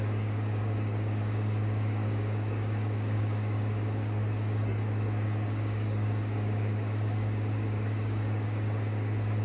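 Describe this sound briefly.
Airport crash fire truck's diesel engine running steadily while it pumps water through its roof boom nozzle, a loud constant drone with a strong low hum.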